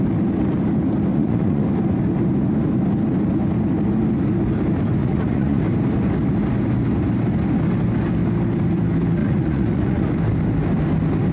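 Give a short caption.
Boeing 737-800 on its landing rollout, heard from inside the cabin: a loud, steady roar of its CFM56 engines and wheels on the runway, easing slightly lower in pitch as it slows.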